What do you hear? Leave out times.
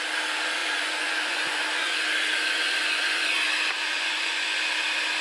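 Heat gun blowing steadily, shrinking heat-shrink tubing over cable joints.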